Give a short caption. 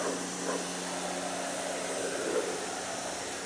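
TEANDE TE5240 1800-watt electric pressure washer running: the electric motor and pump hum steadily under the hiss of the water jet spraying a car's wheel and body panel.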